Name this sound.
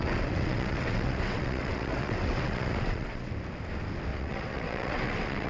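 wind noise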